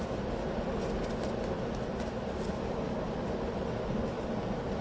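Steady mechanical hum with a faint low tone in it, and a few faint clicks.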